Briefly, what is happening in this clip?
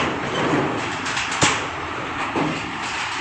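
A heavily loaded Isuzu Elf truck's diesel engine running as the truck drives slowly onto a ferry's steel loading ramp.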